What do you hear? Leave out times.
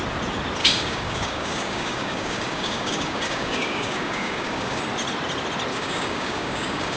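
Woodland birds calling faintly, with short chirps and whistles scattered over a steady background hiss.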